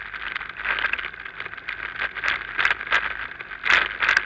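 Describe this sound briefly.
Bicycle riding noise on a paved path as picked up by an action camera riding on the bike or rider: a steady hiss with frequent small rattles and clicks from the bike over the surface.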